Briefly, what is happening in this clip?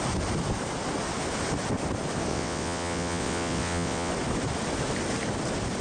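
Surf breaking and washing up the beach, mixed with wind buffeting the microphone, a steady rush.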